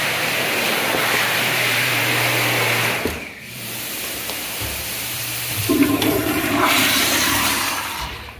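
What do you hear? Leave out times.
Toilet flushing.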